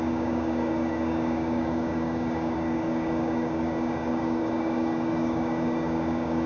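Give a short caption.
Cabin noise of a Boeing 737-800 in the climb: a steady drone from its CFM56-7B turbofan engines with a rush of air, and two constant low hum tones running through it.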